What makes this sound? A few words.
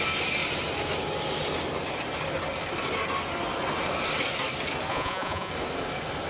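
freight train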